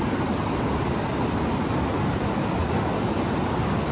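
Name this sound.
rushing noise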